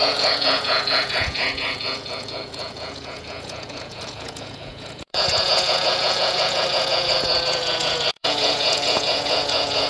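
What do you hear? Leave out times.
Toy train locomotive running on plastic track: a small electric motor whining with a fast, even clicking from its gears and wheels. It grows louder and fades away again several times, and cuts off abruptly and restarts a few times along the way.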